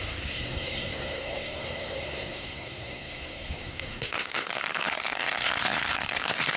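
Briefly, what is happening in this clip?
TNT Short Stack firework fountain spraying sparks with a steady hiss.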